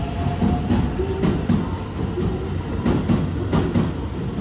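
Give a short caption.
A JR West 223 series electric train departs and runs past, its wheels clattering over rail joints in repeated groups of sharp knocks over a steady rumble. The knocks come closer together as it gathers speed.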